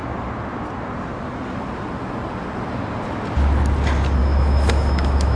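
Steady background hiss like outdoor traffic ambience. About three and a half seconds in, a loud deep low hum starts and holds for about two seconds, with a thin high tone and a few sharp ticks over it, then stops.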